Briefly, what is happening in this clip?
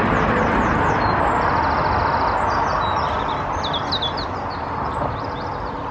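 A vehicle passing by.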